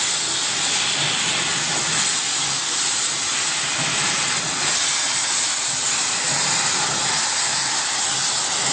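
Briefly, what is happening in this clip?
Steam locomotive, SECR O1 class 0-6-0 No. 65, venting steam from low at its front end.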